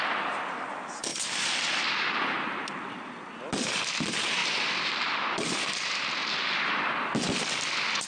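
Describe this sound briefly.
Sniper rifles firing on a range, about a dozen shots at irregular intervals, some close together.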